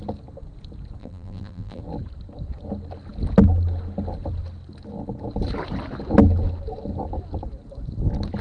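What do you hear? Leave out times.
Canoe paddling heard from the hull of a metal canoe.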